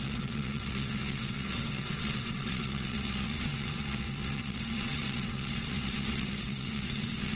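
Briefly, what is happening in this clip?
Motorcycle engine running steadily at highway cruising speed, with a constant rush of road and wind noise.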